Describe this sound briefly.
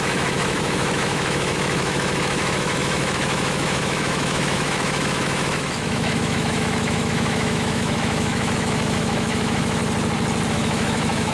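Band sawmill running on a stationary engine, its blade cutting lengthwise through a gmelina log. The engine hum is steady throughout, with the hiss of the cut rising over it at times.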